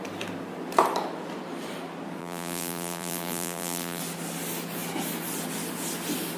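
A duster wiping chalk off a chalkboard in repeated scraping strokes from about two and a half seconds in. A single sharp knock comes about a second in.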